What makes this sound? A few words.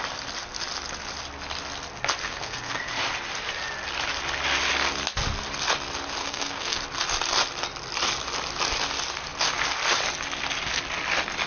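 plastic wrapping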